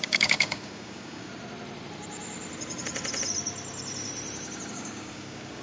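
Common myna's beak pecking at food on a stone slab close to the microphone: a quick run of sharp taps near the start, and a fainter run about three seconds in.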